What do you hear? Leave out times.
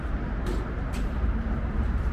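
City street noise: a steady low rumble of traffic.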